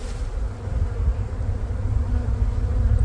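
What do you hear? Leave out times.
Honeybee swarm buzzing steadily as loose bees fly around an open hive box and the swarm cluster in the tree.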